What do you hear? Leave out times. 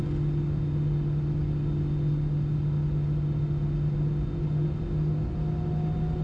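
Airbus A319 cabin sound on the ground: a steady jet-engine hum over a low rumble.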